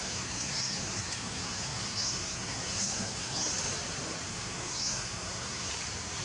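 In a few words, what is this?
animal call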